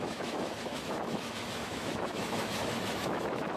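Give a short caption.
Wind buffeting the microphone over the running noise of a passenger train moving at speed, a loud gusty rush with no steady rhythm of wheel clicks.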